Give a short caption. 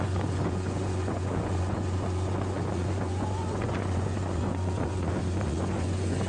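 Long-tail boat's engine running steadily under way, a loud, constant low drone, with wind buffeting the microphone.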